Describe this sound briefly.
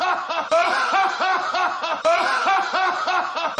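A man laughing loudly and without a break, in a steady run of short repeated "ha"s from a looped film clip.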